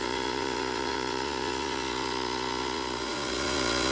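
Handheld cordless electric tyre inflator running steadily, its compressor pumping up a flat 20-inch bicycle tyre toward a set 50 PSI. It gets a little louder and deeper about three and a half seconds in.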